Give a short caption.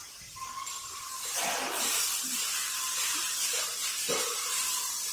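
Paper cup making machines running: a steady hiss with a few sharp clanks.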